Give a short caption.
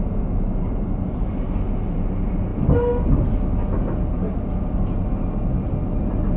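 Running sound inside a JR West 201 series chopper-controlled EMU's motor car.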